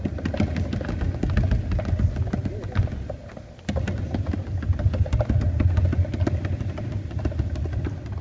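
Basketball dribbled on a wooden gym floor: a quick, uneven run of bounces over a low rumble, breaking off and starting again about three and a half seconds in.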